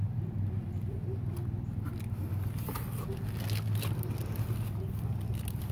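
Cardboard box flaps handled by a hand, giving a scattering of soft crackles and sharp clicks, thickest between about two and a half and four seconds in, over a steady low hum.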